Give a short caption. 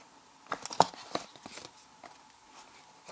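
Handling of a folded paper instruction leaflet and a small box's packaging as the clip is taken out.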